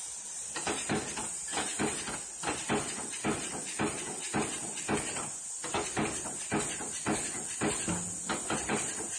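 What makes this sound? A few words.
punch press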